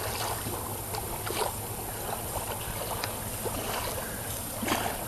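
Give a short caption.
Steady outdoor rumble of wind and water on the microphone, with scattered soft scuffs and taps from small dogs scrambling and the camera-holder moving over sand.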